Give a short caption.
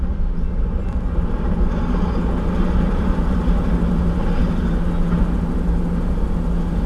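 Double-stack intermodal freight cars rolling past.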